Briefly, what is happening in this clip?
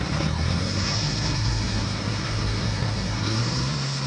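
Diesel tractor engine running steadily, its engine speed shifting up and down several times.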